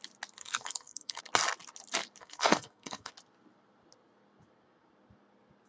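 Foil wrapper of a basketball card pack being torn open and crinkled by hand, a quick string of crackles and rips that dies away a little past halfway, leaving only a few faint ticks of cards being handled.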